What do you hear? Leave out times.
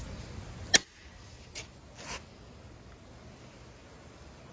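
Hammer striking a wood chisel set into a wooden casement stile to cut a hinge mortise.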